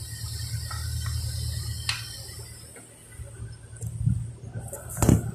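A steady hiss with a low hum, cut off by a sharp click about one and a half seconds in. A few knocks and clatter follow near the end as the phone is moved and set down on a kitchen counter.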